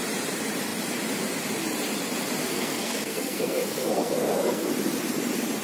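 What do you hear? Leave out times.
Sea surf.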